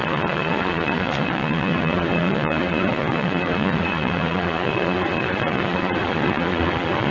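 Steady, loud roar of trains standing at a covered station platform, with a constant high whine and a low hum running through it.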